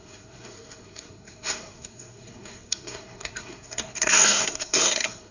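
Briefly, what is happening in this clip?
Close-up handling noise of a takeaway meal: a plastic fork, cardboard box and packaging scraping and rustling, with scattered small clicks.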